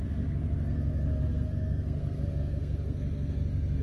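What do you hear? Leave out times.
2008 Audi R8's 4.2-litre V8 engine running steadily at idle, a low, even rumble with no revving, growing gradually a little louder through the stretch.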